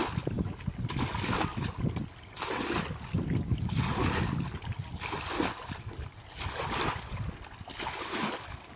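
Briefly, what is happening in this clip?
Muddy ditch water bailed out with a bucket.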